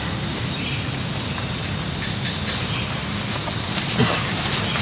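Steady high drone of insects over outdoor background noise, with a few soft footfalls of bare feet on grass near the end.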